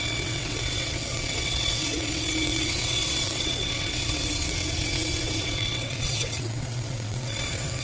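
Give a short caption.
Band saw running and cutting a wooden axe-handle blank: a steady motor hum with a high blade whine and hiss.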